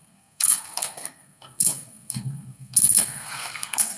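A few sharp clicks about a second apart, the last a quick cluster of several, with a faint low hum between them.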